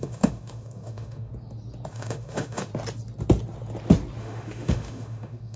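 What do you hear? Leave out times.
Scissors cutting open a cardboard shipping box: an irregular run of sharp snips and clicks, with stretches of cardboard and tape tearing and crinkling, over a steady low hum.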